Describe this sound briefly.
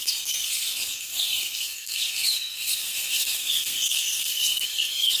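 Many small birds twittering and chirping in a busy, unbroken chorus of short high calls, with scattered faint clicks.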